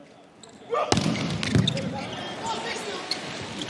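A volleyball struck hard about a second in, the serve, then more ball contacts during the rally over a loud arena crowd shouting and cheering.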